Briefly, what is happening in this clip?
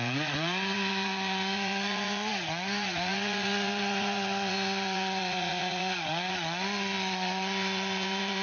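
Husqvarna 272XP two-stroke chainsaw at full throttle cutting into a tree trunk.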